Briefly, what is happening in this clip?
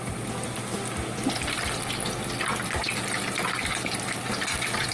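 Spring rolls deep-frying in 160 °C oil in a frying pan.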